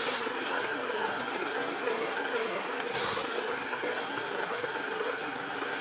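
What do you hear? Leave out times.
Lotus metal lathe running steadily with a constant hum, a long metal tube turning in its chuck.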